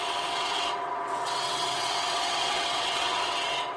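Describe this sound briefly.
A bowl gouge cutting the tenon off the base of a wooden bowl spinning on a lathe: a steady scraping hiss of the cut.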